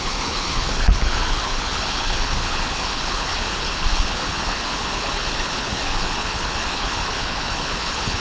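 Steady rush of water splashing out of water-slide runouts into a pool. A single sharp knock about a second in.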